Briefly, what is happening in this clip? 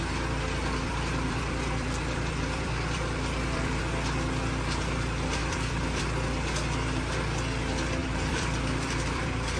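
Tractor engine running steadily to drive a tractor-mounted earth auger boring a hole in soil, with an irregular clicking rattle from the auger's gears and drive.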